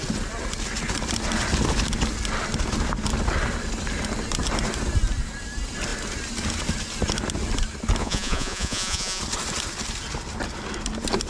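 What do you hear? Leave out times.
2021 Specialized Enduro mountain bike ridden down a rocky dirt trail: tyres rolling over dirt and rock, with many small knocks and rattles from the bike over a steady low rumble.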